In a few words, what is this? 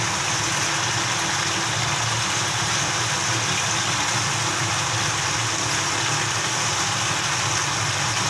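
frying food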